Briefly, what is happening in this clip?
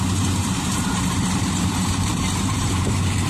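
Rice combine harvesters running at work: a steady low engine hum under a wash of machine noise.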